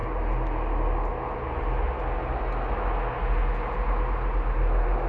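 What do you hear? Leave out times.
Steady, loud rushing noise with a low rumble and a faint steady hum running through it.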